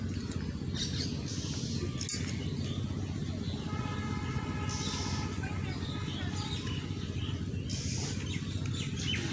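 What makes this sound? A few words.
knife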